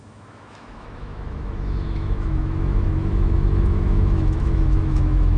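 Ferrari 360's V8 engine running with road rumble, heard from inside the cabin: a low, steady drone that fades in about half a second in and is at full level by the halfway point.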